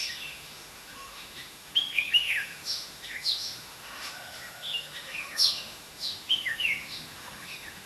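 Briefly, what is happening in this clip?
Red-whiskered bulbuls calling and singing in short, chirpy phrases with sharp high notes, coming in bursts with brief gaps.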